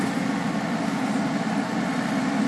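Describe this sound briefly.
Yanmar YH850 combine harvester's diesel engine running steadily as the tracked machine crawls down loading ramps off a truck.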